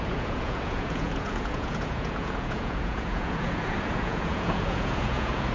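City street ambience: a steady hum of traffic and urban activity, with a few faint ticks between a half and two and a half seconds in.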